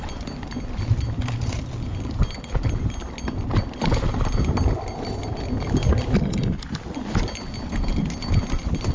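Mountain bike riding down a rocky dirt trail: tyres rolling over stones and the bike rattling, with many irregular knocks over a steady low rumble.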